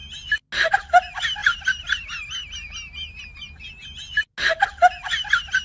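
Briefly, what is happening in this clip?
Corgi whining excitedly in a high, wavering pitch with quick pulses.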